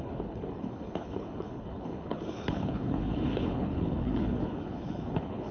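Distant fireworks display: about half a dozen sharp bangs at irregular intervals, a second or so apart, over steady background noise that swells in the middle.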